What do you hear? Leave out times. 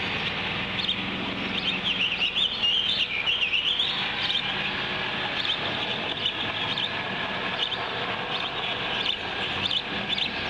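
Birds chirping and singing now and then over a steady background hiss.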